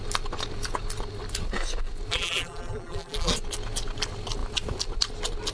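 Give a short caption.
Close-miked eating sounds.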